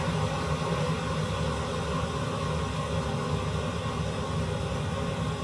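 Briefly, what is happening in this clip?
Steady rushing noise of a gas stove burner running under a wok of boiling tomato egg soup.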